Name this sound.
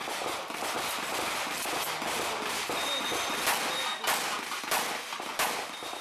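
pistol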